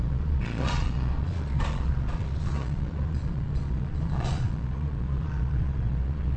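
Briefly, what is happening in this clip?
Barbershop background: a steady low rumble with about half a dozen short, sharp clicks and scrapes scattered through, from the barber handling the customer's cape and working at his head.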